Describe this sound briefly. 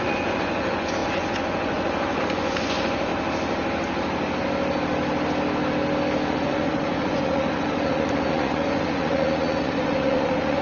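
Steady mechanical hum of a running machine, holding several even tones.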